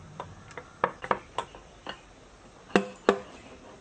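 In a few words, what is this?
hand tools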